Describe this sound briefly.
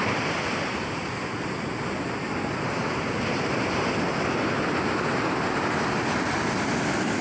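Sea surf breaking and washing up a sandy beach.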